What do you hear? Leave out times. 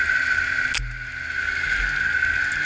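Snowmobile engine running while riding through deep powder, its pitch rising and falling with the throttle.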